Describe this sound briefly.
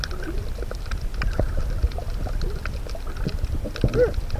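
Underwater ambience heard through a submerged camera: a steady crackle of many small sharp clicks over a low rumble.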